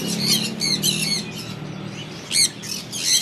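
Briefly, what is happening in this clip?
Swainson's (rainbow) lorikeets screeching.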